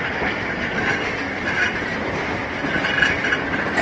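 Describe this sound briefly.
Passenger coach's wheels running over jointed track and yard pointwork.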